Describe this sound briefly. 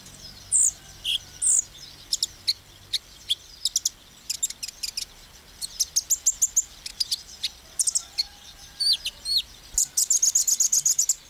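Male copper-throated sunbird (kolibri konin) singing hard.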